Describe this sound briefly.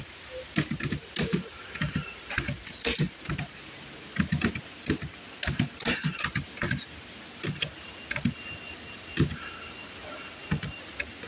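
Laptop keyboard typing: irregular keystrokes in short bursts.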